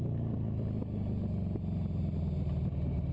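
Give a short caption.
Buell XB12Scg's air-cooled V-twin engine running hard on track, its pitch climbing and falling several times as the bike accelerates and slows, with sudden drops in pitch at gear changes.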